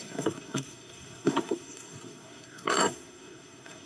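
A few short knocks and clinks of hard parts being handled, the loudest a sharp clack about three seconds in.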